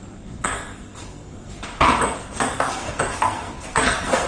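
Table tennis ball being hit back and forth in a rally: sharp clicks of the ball on the paddles and table, a few at first and then a quick run of hits from about one and a half seconds in.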